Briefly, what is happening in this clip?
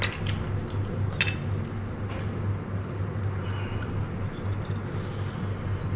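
A few light, sharp clicks of a bamboo skewer and snail shells against a small ceramic bowl while steamed snails are picked out and dipped in sauce, over a steady low hum.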